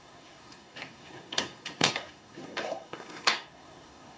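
A quick run of light clicks and clinks from small metal parts and a grease tin being handled on a workbench, about half a dozen sharp taps in two seconds or so, the loudest about two seconds in and near the end.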